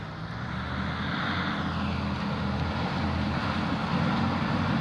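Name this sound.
truck engine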